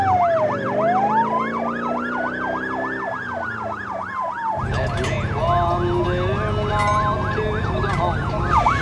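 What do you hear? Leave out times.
Police car siren wailing.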